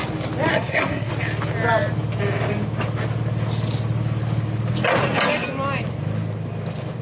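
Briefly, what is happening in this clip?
Jeep Wrangler's engine running low and steady as it crawls over rock, with people talking in the background.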